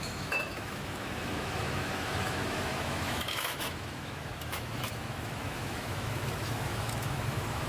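Steady rumble of road traffic passing, with a few light clinks of crockery and utensils.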